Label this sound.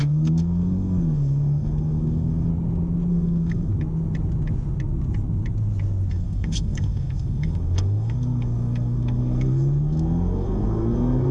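car engine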